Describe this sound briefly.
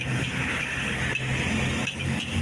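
Fried rice being stir-fried in a carbon-steel wok over a gas burner: a steady rush of burner and frying.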